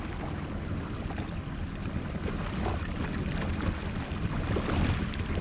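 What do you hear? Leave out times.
Jet ski engine running at slow trolling speed, with water washing around the hull and wind on the microphone.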